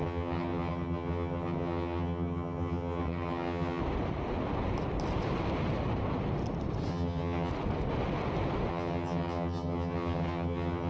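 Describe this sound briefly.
Wind buffeting a GoPro camera's microphone hoisted to the top of a sailboat's mast, a loud, steady low rumble with occasional faint ticks.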